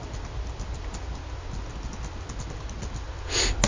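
Computer keyboard typing: a quick, uneven run of light key clicks as a username and password are typed, over a steady low hum. Near the end comes a short hiss, then a single sharper click.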